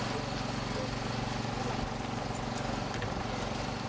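Small petrol engine running steadily at a constant speed, the power unit driving hydraulic rescue tools.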